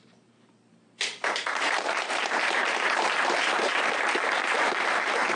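Audience applauding. It starts suddenly about a second in and keeps up as a steady dense clatter of many hands.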